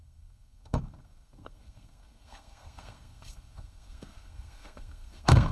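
A person climbing out of a Jeep Wrangler onto snow: scattered crunching footsteps and clothing rustle, a sharp knock about a second in, and a louder, heavier thump about five and a half seconds in, the door shutting.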